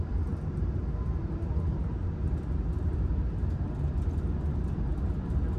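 Walt Disney World monorail train running along its beam: a steady low rumble of the moving train.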